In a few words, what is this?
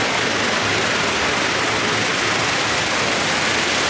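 car wash brush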